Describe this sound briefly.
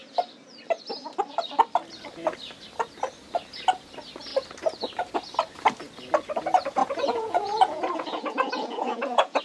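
Domestic hens clucking: a steady run of short, repeated clucks.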